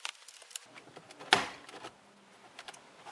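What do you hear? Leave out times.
Plastic dash trim panel on a 2008 Honda Odyssey being pried loose from its retaining clips with a plastic pry tool.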